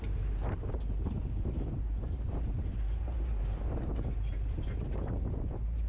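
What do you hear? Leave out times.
Off-road vehicle engine running low and steady, heard inside the cabin while driving slowly over a rough dirt trail.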